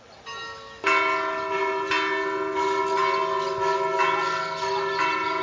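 Church bells ringing, coming in loud about half a second in, with a new stroke about once a second and the tones ringing on between strokes.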